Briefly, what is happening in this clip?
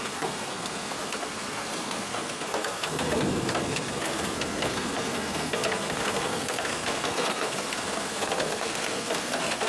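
Heavy rain in a thunderstorm beating on the window glass and sill: a steady, loud hiss packed with sharp drop impacts.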